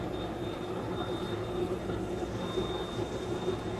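Aluminium melting furnaces and foundry machinery running: a steady low rumble with a faint high whine.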